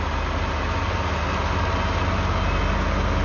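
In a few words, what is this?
tractor engine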